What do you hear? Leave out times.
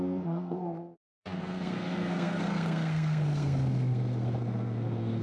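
Lada 2107 Group A rally car's four-cylinder engine driven hard, its revs climbing and dropping again and again through gear changes.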